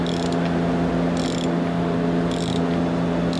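Socket ratchet clicking in four short runs, about one a second, as it turns a cap-style wrench on a Lexus IS250's cartridge oil filter housing. A steady low hum runs underneath.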